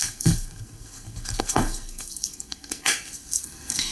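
Handling of sticker sheets in a sticker-storage album with plastic sleeves: soft crinkling and peeling, with three sharp clicks, the loudest a little under two seconds in.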